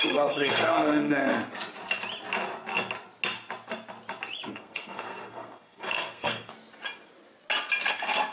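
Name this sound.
metal parts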